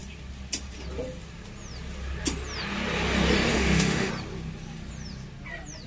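A vehicle passing by, swelling to its loudest about three and a half seconds in and then fading. A few sharp knocks come before it, and a bird's short, high, falling chirps repeat.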